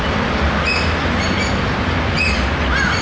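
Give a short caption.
Birds calling.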